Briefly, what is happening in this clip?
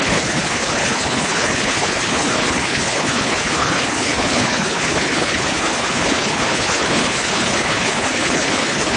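River water flowing, a steady, even rush with no breaks or changes.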